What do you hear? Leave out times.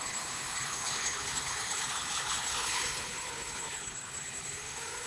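Skyartec Butterfly quadcopter's four brushless motors and propellers whining.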